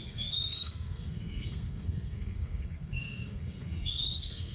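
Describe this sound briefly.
Birds calling with short, rising whistled chirps at irregular intervals over a steady high insect drone.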